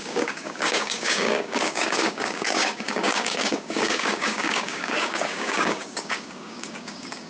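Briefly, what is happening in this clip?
Cardboard Kinder Surprise box being torn open and the egg's foil wrapper crinkling in the hands.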